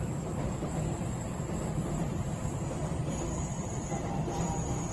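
Steady rumble of electric trains in motion beside a platform: a JR E531-series commuter train pulling out and an N700-series Shinkansen running past. A faint whine joins near the end.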